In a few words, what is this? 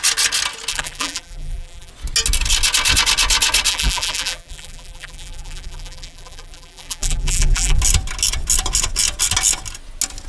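ratchet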